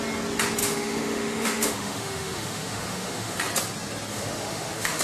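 Meite pneumatic stapler firing staples through the edge of a retread tread strip on a truck tyre casing: four pairs of sharp clicks, the two in each pair about a fifth of a second apart. Under them runs a steady workshop machine hum.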